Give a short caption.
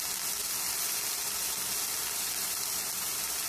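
Fish steaks sizzling on aluminium foil in a pan: a steady hiss over a constant mechanical hum, with a few light clicks of the utensils.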